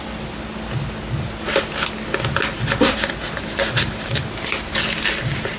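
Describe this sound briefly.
Paper money and paper envelopes being handled: a string of irregular rustles and crinkles as dollar bills are folded and slid into an envelope.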